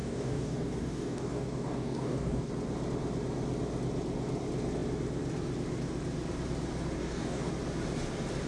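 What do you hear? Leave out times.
Boeing B-17's Wright R-1820 Cyclone radial engines running steadily, heard from inside the fuselage as a loud, even rumble.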